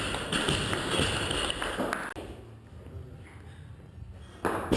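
A loaded barbell with bumper plates dropped onto rubber gym flooring near the end, landing with a loud thud and a short rattle. This follows a burst of loud noise in the first two seconds or so.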